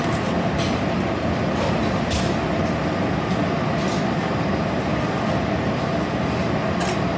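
Steady hum of commercial kitchen equipment, with a faint held tone over the noise and a few light clinks from plating work.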